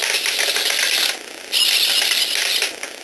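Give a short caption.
Lego Technic robot dog walking on a wooden desk: its plastic gears and legs clatter and its feet knock on the desk.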